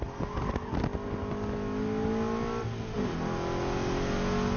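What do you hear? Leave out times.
2013 Scion FR-S's 2.0-litre flat-four engine through a TRD exhaust, heard from inside the cabin while lapping a race track.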